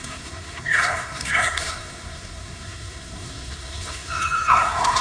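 Beagles giving voice: two short yelps that drop in pitch about a second in, then a longer pitched cry near the end. A sharp click at the very start.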